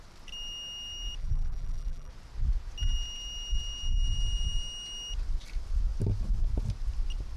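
DIY metal detector kit's 5V active buzzer giving two steady high-pitched beeps, a short one and then a longer one of about two and a half seconds, as the board's search coil passes over metal buried in the soil. Low rumbling on the microphone and a couple of knocks near the end.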